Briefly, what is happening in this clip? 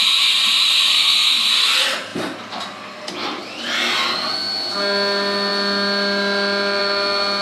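Haas Minimill CNC milling machine.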